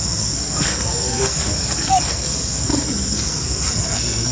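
Steady high-pitched insect chorus, a constant shrill drone, with a brief faint chirp about two seconds in.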